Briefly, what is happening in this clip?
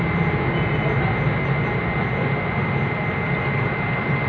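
A steady mechanical whir with a thin high whine running through it, unchanging throughout.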